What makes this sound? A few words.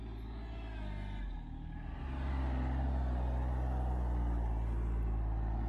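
tractor engine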